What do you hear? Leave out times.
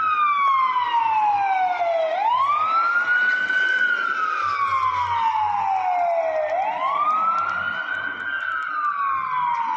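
Emergency siren wailing.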